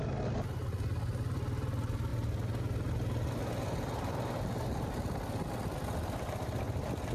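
ATV (quad bike) engine running steadily as it rides along a dirt road, a low constant hum with road noise.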